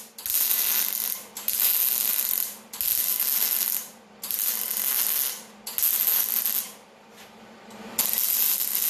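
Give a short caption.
Wire-feed (MIG) welder laying short stitch welds along the edges of a steel frame holding an expanded-metal mesh grate.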